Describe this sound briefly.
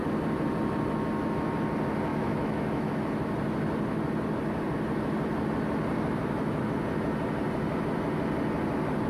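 Loud, steady roar of running diesel machinery in a large container ship's engine room, a dense unbroken noise with several steady hums mixed in and no change in level.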